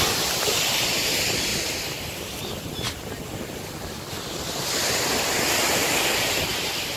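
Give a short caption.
Sea surf breaking and washing up a sandy beach.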